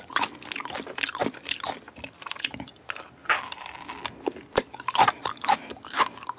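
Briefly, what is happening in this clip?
Close-miked chewing of raw palm weevil larvae (coconut worms) soaked in fish sauce: a dense, irregular run of wet mouth clicks.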